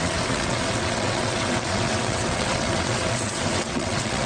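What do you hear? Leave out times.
Chicken livers and gizzards in adobo sauce sizzling and bubbling in a nonstick frying pan, stirred now and then with a spatula, over a steady hum.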